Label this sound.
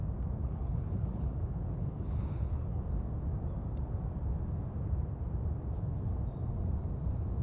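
ambience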